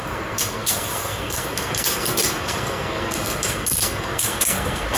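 Large cardboard monitor box being handled and tipped on a desk: scattered cardboard scrapes, creaks and light knocks, with a sharper knock about four seconds in.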